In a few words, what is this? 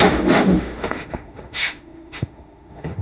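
cupboard door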